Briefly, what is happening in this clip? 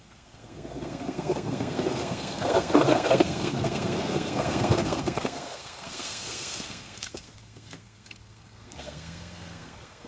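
Jeep Wrangler Unlimited plowing snow with a front-mounted Fisher plow, heard from inside the cab. Two sharp clicks come first.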